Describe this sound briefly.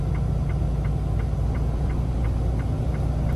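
Inside a moving semi truck's cab.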